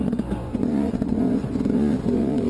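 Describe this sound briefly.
KTM 300 two-stroke enduro motorcycle engine revving up and down while riding.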